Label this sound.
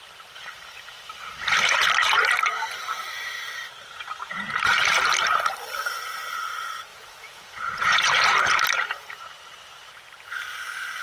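water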